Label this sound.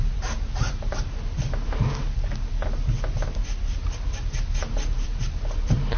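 paintbrush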